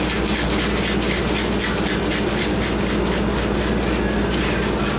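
Taco seasoning being shaken from its container into a bowl of dressing: a quick, even run of soft ticks and rustles that keeps going.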